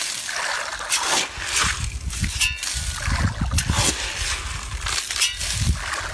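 Grain bait flung from a long-handled scoop pattering onto a lake's surface in repeated throws, under a strong rumble of wind on the microphone; the sound cuts off abruptly near the end.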